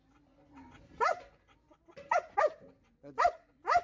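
A dog barking five times in short single barks, the middle two and last two close together.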